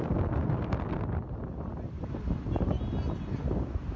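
Strong gusting wind buffeting the microphone, a loud uneven rumble with a few sharp crackles in the first second.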